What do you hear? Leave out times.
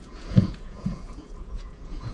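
A knife slicing a small chain pickerel on a wooden cutting board: faint scrapes and soft taps.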